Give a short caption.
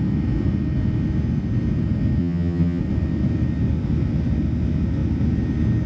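Steady roar of a Boeing 737-800's CFM56-7B jet engines and the rushing air, heard inside the passenger cabin during the climb after takeoff.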